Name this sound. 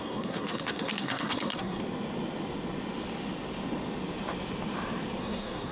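food pouch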